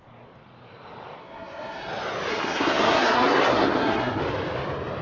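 An SB Lim-2 jet (a Polish-converted two-seat MiG-15) makes a pass: the jet noise swells to a peak about three seconds in, then fades as it goes by.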